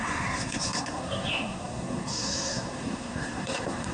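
Metal spoon clinking against the karahi as boiled amla (Indian gooseberries) are scooped out of their cooking water: a couple of sharp clinks, about a second in and again near the end. A short faint chirp about one and a half seconds in.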